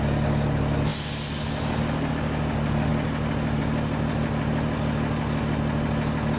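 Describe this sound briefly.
Heavy diesel engine of a Bronto Skylift F52 HDT aerial platform fire truck running steadily at low revs while it manoeuvres slowly.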